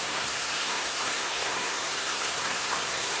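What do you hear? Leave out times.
Steady rain falling in the jungle.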